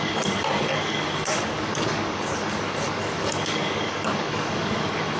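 Large fabric shears cutting through cloth backed with fusing paper: a handful of irregular sharp snips, a few with a brief thin metallic ring from the blades.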